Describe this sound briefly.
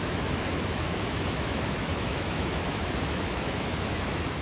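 The Rhine Falls: a loud, steady rush of whitewater pouring over the falls and through the rapids below.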